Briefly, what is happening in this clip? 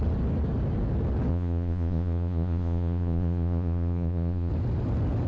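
Vehicle on the road: a steady, loud, low rumbling drone of engine and road noise, with no change throughout.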